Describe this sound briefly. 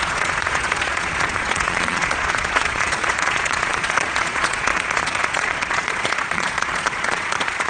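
An audience applauding, many hands clapping together in a dense, steady patter.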